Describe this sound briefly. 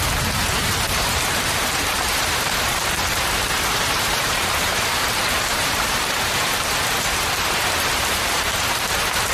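Steady rain falling.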